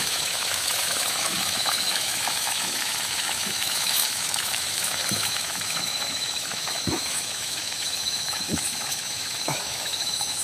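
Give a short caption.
Fish frying in a skillet on a grill grate over campfire embers: a steady sizzle, with a few faint ticks.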